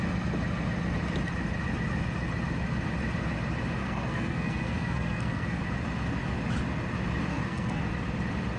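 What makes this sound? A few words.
locomotive engine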